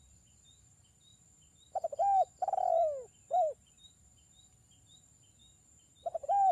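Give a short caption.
Spotted dove cooing.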